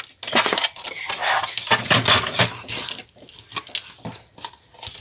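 Paper being cut on a sliding-blade paper trimmer: the blade scrapes through the paper, then come a few sharp plastic clacks about halfway through as the trimmer is handled, with light paper rustling.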